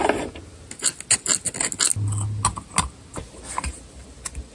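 Small steel and brass carburetor parts handled by hand: a series of faint, scattered clicks, taps and scrapes as a freshly drilled throttle arm is slid onto the brass throttle shaft of an SU carburetor.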